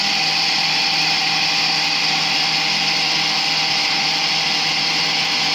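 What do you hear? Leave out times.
Electric motor belt-driving a grain grinding mill, running steadily with a constant whine and mechanical hiss.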